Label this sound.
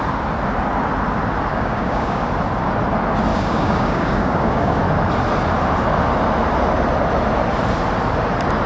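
vehicle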